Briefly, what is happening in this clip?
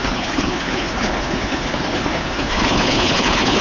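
Water of a forest stream rushing steadily.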